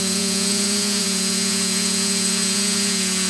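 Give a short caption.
XJ470 multirotor drone's electric motors and propellers buzzing in flight, heard from the camera it carries: a steady hum whose pitch dips and rises as the throttle changes.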